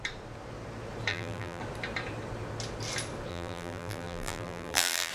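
Cordless power ratchet running on the camshaft bearing-cap bolts of a 2.4 MultiAir head, with scattered metallic clicks of the socket and bolts and a louder metallic clatter near the end.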